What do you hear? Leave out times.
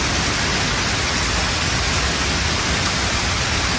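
Steady rain falling on trees and a yard.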